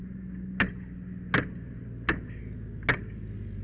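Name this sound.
axe and halligan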